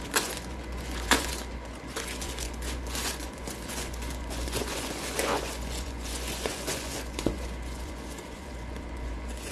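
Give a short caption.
Black plastic parcel bag and bubble wrap crinkling and crackling as a package is handled and pulled open, with irregular sharp crackles throughout. A steady low hum runs underneath.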